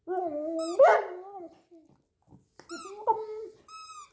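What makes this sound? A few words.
squeaky toy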